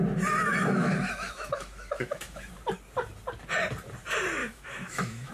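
A horse-like whinny, a quavering high-pitched neigh about a second long near the start, followed by several short sliding yelps.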